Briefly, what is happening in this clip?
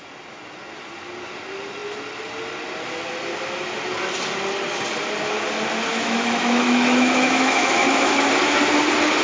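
JR 205 series commuter train pulling out of the station, its traction motors whining and rising steadily in pitch as it accelerates.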